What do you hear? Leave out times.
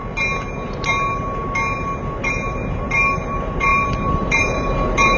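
Diesel locomotive moving slowly alongside a platform, its engine rumble growing louder as it comes closer.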